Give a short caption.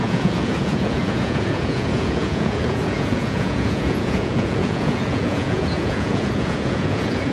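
Freight cars of a long CN train, boxcars giving way to tank cars, rolling past steadily: a continuous wheel-on-rail rumble with clickety-clack over the rail joints.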